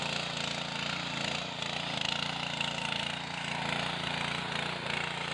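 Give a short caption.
Walk-behind power tiller's small air-cooled petrol engine running steadily while its rotary tines till wet, muddy soil.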